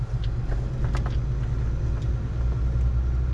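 Truck's diesel engine running, heard from inside the cab as a steady low drone, with a few faint clicks over it.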